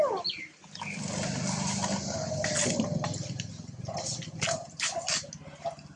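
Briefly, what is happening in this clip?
Small animal calls: many short, quick high chirps, with a few louder squeals that fall in pitch.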